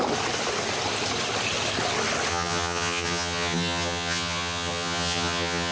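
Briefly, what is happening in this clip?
Steady rushing of a stream running full, with a few brief knocks.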